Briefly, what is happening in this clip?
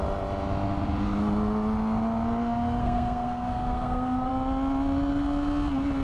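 Motorcycle engine running under way.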